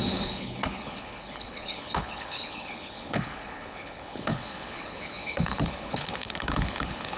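Axe chopping into a tree trunk: four single blows a little over a second apart, then a quicker run of cracks and knocks near the end.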